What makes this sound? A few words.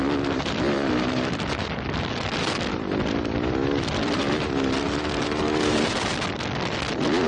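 dirt bike engine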